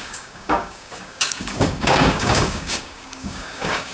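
Footsteps and hollow knocks on the wooden floor of an empty curtain-sided semi-trailer, a few single thuds then a louder cluster about two seconds in.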